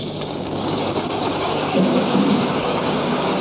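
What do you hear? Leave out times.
Audience applauding, a dense even clatter of many hands clapping.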